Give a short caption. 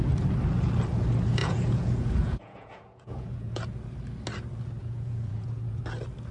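A spoon stirring and scraping through a pot of ground wild-pork burrito filling as shredded cheese is mixed in: irregular scrapes and clicks over a steady low hum.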